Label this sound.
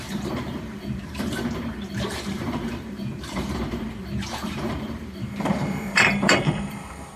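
washing machine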